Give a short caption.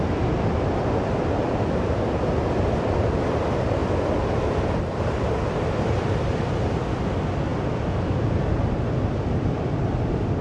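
Ocean surf breaking on a sandy beach, a steady wash of noise that swells and eases, with gusts of wind rumbling on the microphone.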